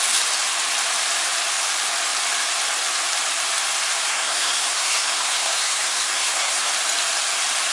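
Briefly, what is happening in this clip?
Chopped green chillies and onion sizzling steadily in a hot frying pan as the last of the seasoning liquid cooks off.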